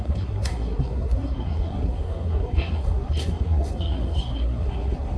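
A shovel digging into soil, with a few short scrapes and knocks, over a steady low rumble. A bird gives a few short chirps about three and a half seconds in.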